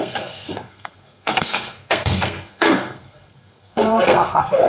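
Kitchen handling sounds at a gas stove: a sharp click about one and a half seconds in, typical of a hand-held spark gas lighter, then scraping and clunks as an earthenware curry pot is set on the metal burner grate.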